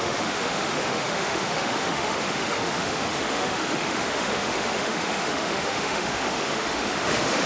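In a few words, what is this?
rushing noise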